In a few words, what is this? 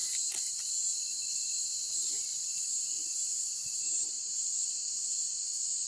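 insects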